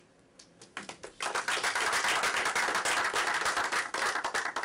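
Small audience applauding: a few scattered claps about a second in, then loud, dense clapping that stops suddenly at the end.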